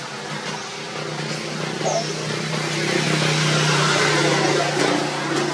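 Motor vehicle passing on a road: a steady engine hum with tyre and road noise that swells about two and a half seconds in and eases slightly near the end.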